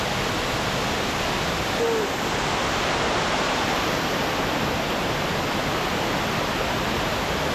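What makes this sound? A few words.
waterfall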